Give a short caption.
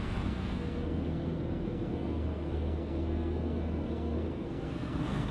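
Large Fendt tractor diesel engines running steadily under load as they pull rotary spaders through the soil.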